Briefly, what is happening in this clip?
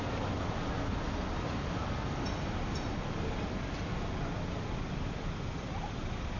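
City street traffic noise: a steady rumble of vehicles.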